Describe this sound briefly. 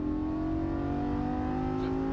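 Lamborghini Gallardo V10 accelerating hard from a standing start, heard from inside the cabin. The engine revs up through the gears with three paddle upshifts, its pitch dropping sharply at each shift.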